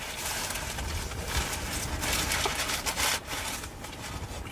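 Close-up eating sounds: biting into and chewing a birria smash burger and a shrimp torta, with paper-wrapper rustle, several louder moments, the loudest a little over three seconds in. A low steady rumble runs underneath.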